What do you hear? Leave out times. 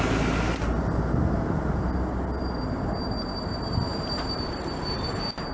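Diesel bus engines running in a bus station.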